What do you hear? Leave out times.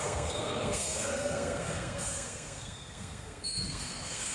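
Echoing sports-hall ambience between volleyball rallies: indistinct voices.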